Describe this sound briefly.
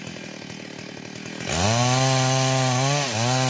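Stihl MS 382 two-stroke chainsaw cutting into a sengon tree trunk at high revs, its pitch wavering under load.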